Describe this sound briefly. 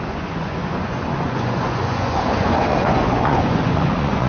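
Motor vehicle traffic on a city street, engine noise growing steadily louder.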